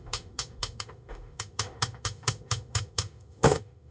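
Quick, sharp hammer taps driving down the two metal pins in the plastic base of a G8 LED bulb: about a dozen taps, roughly four a second, then one louder knock near the end.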